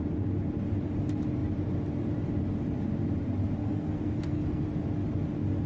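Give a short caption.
John Deere S780 combine running steadily under load while cutting soybeans, heard from inside its cab as a constant drone of engine and threshing machinery with a steady low hum.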